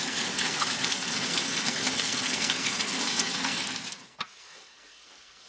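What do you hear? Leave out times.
Water running steadily, rinsing oxalic acid residue off the wood.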